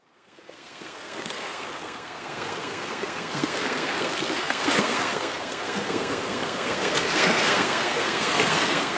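Soft sea waves washing onto a sandy beach, fading in from silence in the first second and growing slowly, with swells of surf about five and seven and a half seconds in.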